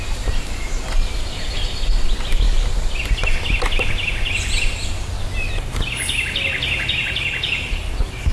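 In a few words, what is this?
bird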